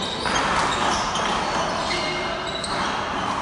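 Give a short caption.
Rubber handball smacked by hand and bouncing off the wall and floor during a rally, a series of sharp hits at uneven intervals.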